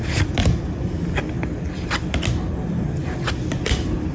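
A stack of NBA Hoops basketball trading cards being flipped through by hand, each card slid off the front and moved to the back. There are several soft, irregular flicks of card stock, the sharpest near the end.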